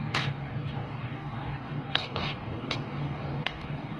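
Metal spoon stirring yogurt raita in a metal pot: a wet scraping with scattered sharp clinks of the spoon against the pot's side. A steady low hum runs underneath.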